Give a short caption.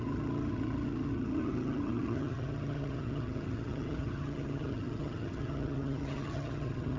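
Dirt bike engine pulling off-road.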